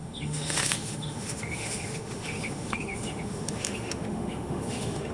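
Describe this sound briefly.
Birds calling around the water: many short, quick chirps repeating throughout.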